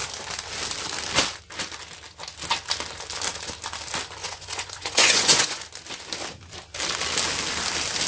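Clear plastic bag crinkling and rustling as a bagged wig is lifted out of its box and handled, with dense crackles throughout. The loudest stretch of crinkling comes a little past halfway.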